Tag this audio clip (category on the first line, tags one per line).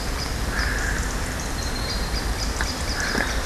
Soundscapes > Nature
modified-soundscape
sound-installation
nature
data-to-sound
phenological-recording
natural-soundscape
Dendrophone
alice-holt-forest
raspberry-pi
field-recording
artistic-intervention
weather-data
soundscape